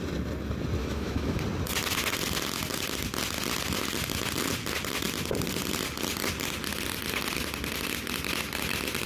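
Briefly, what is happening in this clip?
Phantom Fireworks 'Oil Lamp' ground fountain burning.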